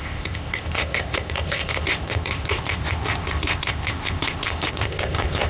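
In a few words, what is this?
spoon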